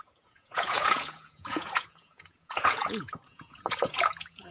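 Hands splashing and rummaging in shallow stream water among stones while picking snails, in four short splashes about a second apart.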